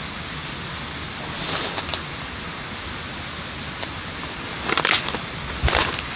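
Footsteps crunching through leaf litter and brushing through jungle undergrowth close by, with two loud steps about a second apart near the end, over a thin steady high tone.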